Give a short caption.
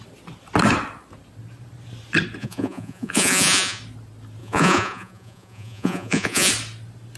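Silicone suction lick mat slapped onto and peeled off a stainless-steel dishwasher front, making a sharp smack or pop each time.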